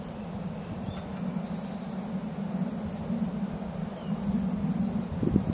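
Open-country ambience: a steady low hum with short high bird chirps about every second and a half, and faint insect ticking. A brief low bump comes near the end.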